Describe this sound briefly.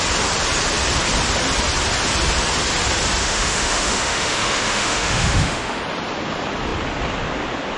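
Small waterfall and stream rushing steadily over boulders into a rock pool.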